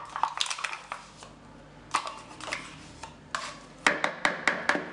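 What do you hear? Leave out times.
Metal spoon scraping yogurt out of a plastic yogurt pot and knocking against the pot and a mixing bowl: a run of irregular clicks and short scrapes.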